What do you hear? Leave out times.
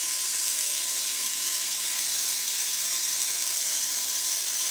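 Plasma cutter torch cutting thin sheet metal at its lowest setting: a loud, steady hiss of air and arc that starts suddenly, with a faint steady whine under it.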